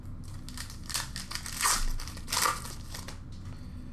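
Crinkling and rustling of hockey cards and their pack wrappers being handled. There are a few louder crinkles between about a half and three seconds in.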